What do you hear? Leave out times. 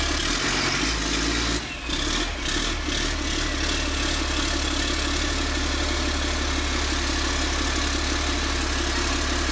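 Caterpillar 3126 inline-six diesel idling steadily.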